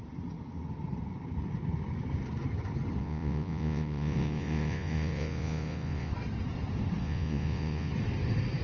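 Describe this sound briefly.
Loco-hauled test train rolling by: coaches clattering over the rails.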